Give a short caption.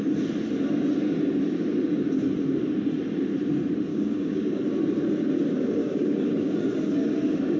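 Steady low rumble of ice-rink background noise, with faint distant voices now and then.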